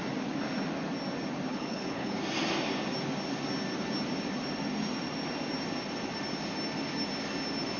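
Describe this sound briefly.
Induction melting furnace running: a steady rushing noise with a thin, high-pitched whine.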